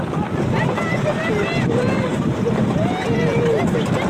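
Young children's voices chattering and squealing over steady wind noise on the microphone and the rumble of a moving cow train ride.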